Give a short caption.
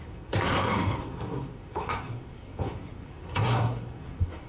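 Irregular knocks, clatters and rattles of an antique light fitting being handled and worked on at a table.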